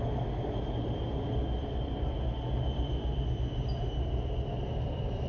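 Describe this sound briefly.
Orange Line metro train running, heard from inside the car: a steady low rumble with a high whine that slowly falls in pitch.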